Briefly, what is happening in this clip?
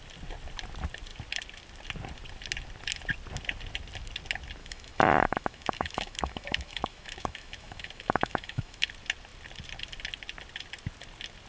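Underwater reef ambience heard through a camera housing: a constant crackle of small clicks and pops.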